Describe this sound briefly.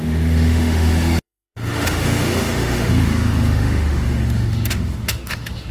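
Hands working on an amplifier circuit board.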